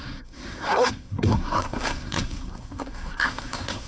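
Plastic shrink wrap being torn and crinkled off a hockey card hobby box. It comes as a run of short rips and crackles, starting about a second in.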